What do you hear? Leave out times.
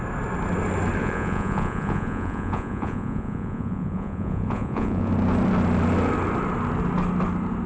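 Diesel multiple unit's engines running as the train moves off along the platform.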